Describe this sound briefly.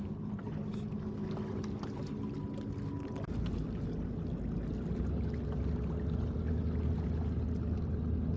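A motorboat engine droning steadily, growing louder.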